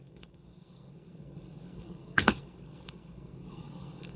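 Trading cards being handled at a table: a few small ticks and a sharp double click about two and a half seconds in, over a faint low steady hum.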